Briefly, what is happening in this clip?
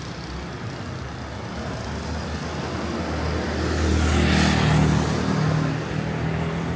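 City street traffic with two road vehicles passing close by.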